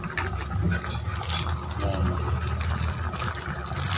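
Metal ladle stirring wet chicken pieces in a metal pan, with wet squelching and sloshing of the juices and a few scrapes of the ladle against the pan, the strongest near the end.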